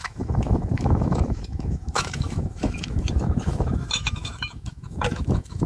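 Rocks and a hollow concrete block clacking and scraping against each other as they are lifted and set down by hand, with a few sharp knocks spaced a second or two apart over a low rumble.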